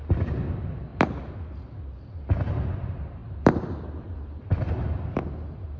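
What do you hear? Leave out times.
Aerial firework shells bursting in a steady series, about ten reports.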